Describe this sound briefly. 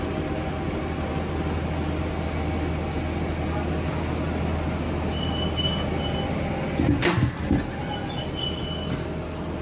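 Steady low hum of workshop machinery with a couple of sharp knocks and a few short high beeps.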